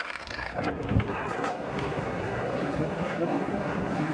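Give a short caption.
Skateboard wheels rolling loud and fast over concrete in a bowl, with repeated sharp clacks and slaps of the board hitting the concrete.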